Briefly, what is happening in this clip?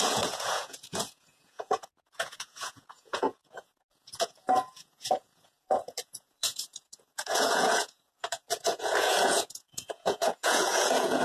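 Fresh banana leaves being cut and torn into round plates around a steel template on a wooden board: irregular bursts of rustling, scraping and tearing, with a few sharp clicks between.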